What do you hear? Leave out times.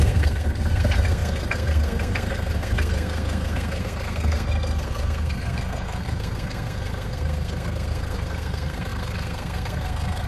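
Four-cylinder diesel engine of a 1972 Mercedes 220 D (W115) being started after glow-plug preheating.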